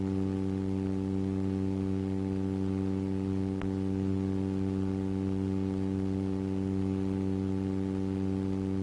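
Steady electrical hum with a stack of even overtones, the background noise of an old film soundtrack with no narration over it. A single sharp click comes a little under four seconds in.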